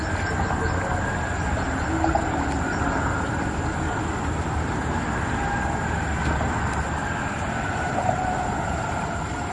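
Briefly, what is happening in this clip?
Steady rumbling background noise with a thin high steady whine, and a few small clicks and taps of mussel shells being handled.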